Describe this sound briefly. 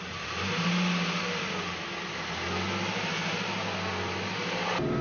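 Car engine running and accelerating.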